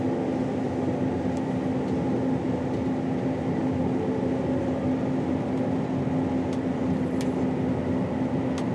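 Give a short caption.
John Deere S790 combine running steadily while harvesting, heard from inside the cab: an even machine drone with a constant low hum.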